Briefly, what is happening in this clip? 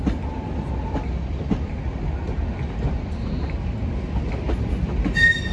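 A South Western Railway Class 701 unit's coaches rolling slowly over the rails, moved unpowered as an empty stock transfer: a steady low rumble with scattered wheel clicks.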